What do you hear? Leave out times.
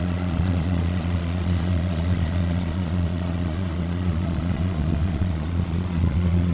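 Kubota rice combine harvester running steadily as it cuts and threshes rice, a constant low engine drone.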